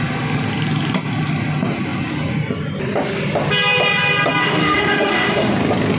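A cleaver knocking a few times on a wooden chopping block as meat is cut, over steady traffic noise. About three and a half seconds in, a vehicle horn sounds for nearly two seconds, the loudest sound here.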